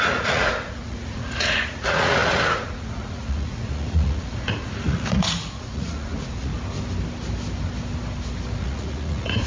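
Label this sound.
plastic handling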